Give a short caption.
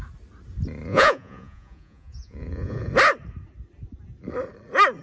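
Dog barking at a cobra, a warning at the snake.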